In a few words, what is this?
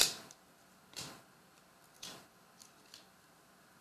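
trading cards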